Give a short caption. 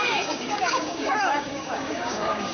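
Many schoolgirls' voices talking and calling out at once.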